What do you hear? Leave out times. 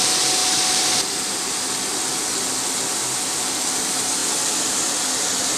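Shrimp sizzling in a stainless steel frying pan.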